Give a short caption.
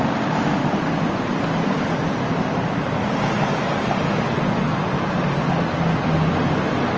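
Dense rush-hour city traffic: a steady wash of many engines and tyres on a busy multi-lane road.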